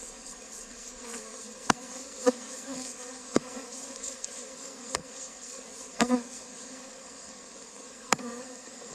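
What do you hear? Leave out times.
Honeybees buzzing steadily from an open hive full of bees, a strong colony.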